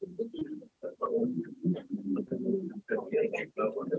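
Indistinct, choppy chatter of several people talking in a hall, picked up faintly by a video-call microphone.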